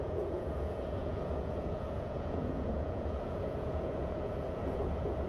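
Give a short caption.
Inside a C151 metro carriage refitted with permanent magnet synchronous traction motors, running along the track.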